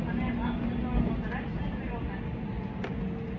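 Inside a moving JR Central commuter train: the steady low rumble of wheels running on the rails. Indistinct voices sound underneath, and a single sharp click comes about three seconds in.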